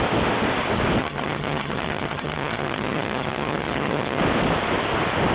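Steady rush of wind buffeting a helmet-mounted microphone while riding a Honda 350 Rancher ATV, with the ATV's engine running underneath.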